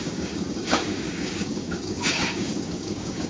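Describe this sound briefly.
Rotary milking parlour running: a steady low machine hum with a faint hiss, broken by a few sharp metal clanks from the milking units and stall fittings.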